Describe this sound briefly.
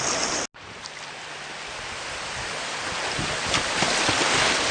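Rushing whitewater of river rapids around a kayak, a steady churning of water.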